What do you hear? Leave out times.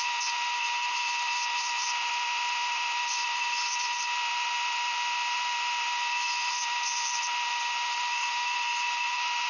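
Wood lathe running with a steady high whine while a gouge cuts the spinning wooden blank.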